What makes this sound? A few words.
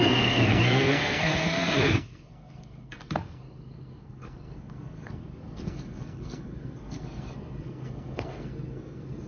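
power tool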